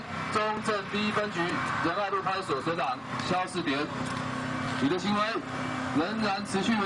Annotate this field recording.
Police are working with protesting students confrontation, Sony ECM-MS907, Sony Hi-MD MZ-RH1